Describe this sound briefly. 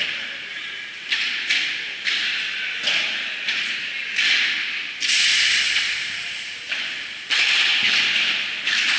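Padel balls being struck and bouncing, a string of sharp, irregular pops and knocks that echo through a large hall.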